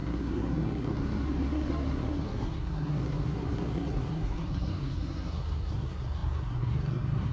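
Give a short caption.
Ducati Monster's V-twin engine heard from on board while riding.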